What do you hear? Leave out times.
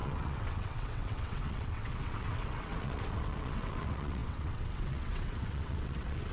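Steady riding noise from a motor scooter on the move: the engine running under a low, even rumble of wind and road.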